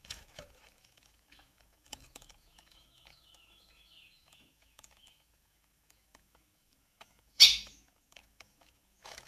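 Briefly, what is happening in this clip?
Rustling and clattering of handling close to the microphone, with two sharp loud clicks. Between them come short runs of faint, high, rapid cheeping from newly hatched reina mora (ultramarine grosbeak) nestlings begging in their cup nest.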